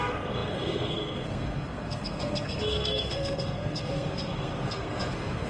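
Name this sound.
chirping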